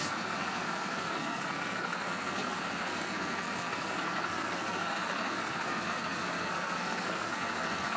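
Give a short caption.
A vehicle engine idling steadily.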